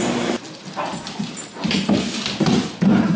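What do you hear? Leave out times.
Dogs at play.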